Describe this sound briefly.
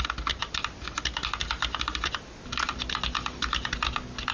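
Fast typing on a mechanical keyboard with Cap yellow linear switches under PBT keycaps: a dense run of key clicks with short pauses. The sound alternates between the factory-lubed stock switches and the same switches hand-lubed with Krytox 205g0 and fitted with switch films.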